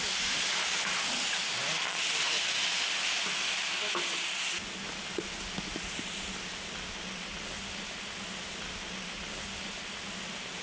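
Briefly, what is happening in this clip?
Frying on a large round pan.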